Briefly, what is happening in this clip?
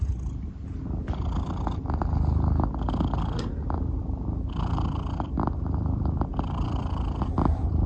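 A Scottish Fold cat purring close to the microphone.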